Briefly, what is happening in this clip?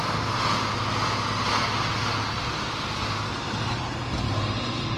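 A vehicle engine running steadily, a low hum under a constant rushing noise, heard from inside the cab.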